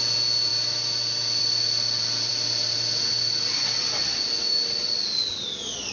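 Leadwell V-50L vertical machining centre's spindle whining steadily at high speed while the cutter mills aluminium under flood coolant. The cutting stops about three and a half seconds in, and near the end the spindle's whine falls in pitch as it slows down.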